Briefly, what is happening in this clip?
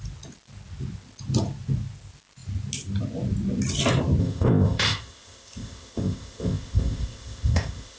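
K'nex plastic rods and connectors being handled and pushed together, giving irregular clicks and knocks over soft handling rumble.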